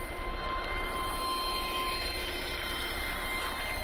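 Outdoor ambience dominated by a low, uneven rumble of wind on the microphone, with a faint steady high-pitched whine underneath and a few faint ticks.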